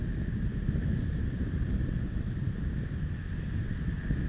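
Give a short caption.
Wind buffeting the microphone of a camera on a moving bicycle, heard as a steady low rumble with vehicle noise underneath.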